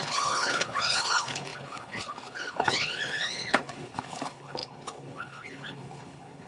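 An animal calling in the background: a run of short, high chirping calls, then one longer call rising in pitch about two and a half seconds in. A few soft clicks of plastic packaging being handled.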